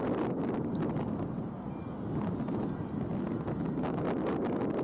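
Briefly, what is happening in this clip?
Wind buffeting the microphone.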